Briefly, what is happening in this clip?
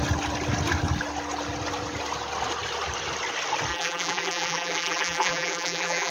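Water rushing and splashing along the hull and in the wake of a small boat cruising slowly.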